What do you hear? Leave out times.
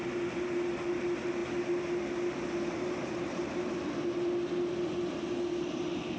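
Boeing 747-8's GEnx-2B jet engines running at taxi idle as the airliner taxis slowly past close by.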